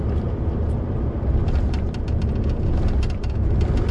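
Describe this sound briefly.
MAN lorry driving along a wet road: a steady low rumble of engine and tyres, with scattered light clicks and rattles.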